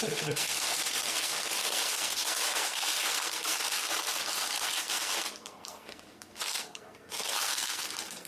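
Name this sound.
paper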